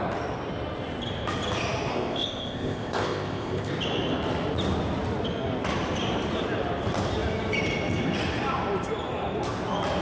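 Doubles badminton rally in a large echoing hall: rackets striking the shuttlecock in sharp knocks every second or so, with brief high shoe squeaks on the court floor, over a background of voices from the hall.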